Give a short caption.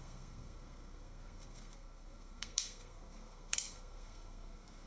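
Sharp plastic clicks as the edge of the replacement screen on a Realme C3 phone is pressed and snapped into its frame.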